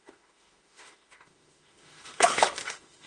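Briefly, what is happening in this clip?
Handling sounds while raw chicken pieces are seasoned in an enamel bowl.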